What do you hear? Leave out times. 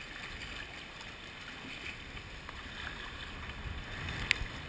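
Sea water splashing and sloshing around a plastic sit-on-top kayak as it is paddled through choppy sea.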